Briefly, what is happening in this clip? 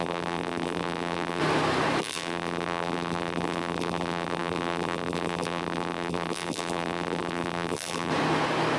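A steady low hum in the background, broken by about five brief clicks and scrapes as two electrolytic capacitors are handled and soldered together at the bench.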